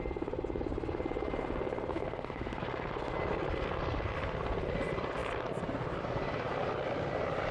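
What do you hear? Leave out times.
Mi-171Sh twin-turbine military transport helicopter in flight: continuous rotor beat and turbine noise.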